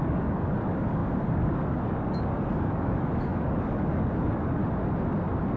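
Steady low rushing background noise with no distinct tones or events, holding an even level throughout.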